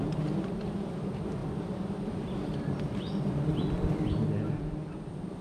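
Honey bees buzzing in a low steady hum, with several short, falling bird chirps about two and a half to four and a half seconds in.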